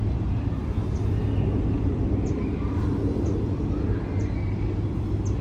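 Outdoor backyard ambience: a steady low hum, with a small bird giving a short, high, falling chip about once a second.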